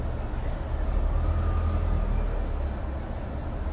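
Cellophane gift wrap rustling and crinkling as it is pulled off a box, over a steady low rumble.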